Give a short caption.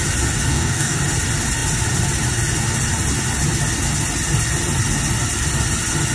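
Hot water running steadily from a kitchen sink sprayer into the plastic drum of a Frankford Arsenal rotary tumbler loaded with 9mm brass casings, filling the drum for wet tumbling.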